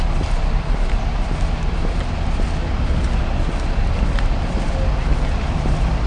Soundscapes > Urban
Walking through the hall and corridor under the station platforms - Warsaw-East International Railway Station
Tascam DR680 Mk2 and two Audio-Technica U851